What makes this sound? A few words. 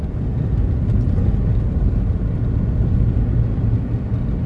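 car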